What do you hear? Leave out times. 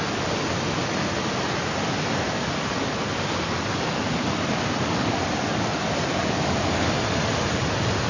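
Rain-swollen river in flood, its churning white water rushing loudly and steadily.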